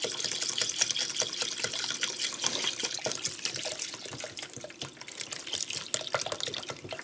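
Chicken broth pouring from a carton into a pot of rinsed rice, a splashing, gurgling pour that thins to scattered splashes in the second half.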